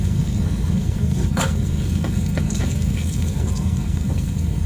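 Food sizzling as it fries in a pan over an open flame, with a steady low rumble underneath and a sharp click about one and a half seconds in.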